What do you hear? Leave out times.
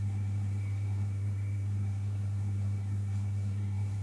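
Steady low electrical hum from aquarium equipment running, with faint higher overtones and no change in pitch.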